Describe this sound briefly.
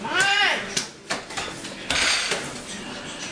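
Playing cards being passed, slapped and slid on a wooden table during a fast game of spoons, making a string of short sharp clicks and knocks, with voices and chatter around the table.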